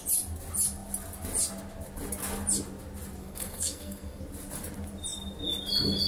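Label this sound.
songbird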